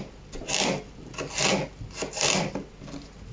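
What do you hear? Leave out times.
Small kitchen knife cutting and peeling fresh ginger root on a plastic cutting board.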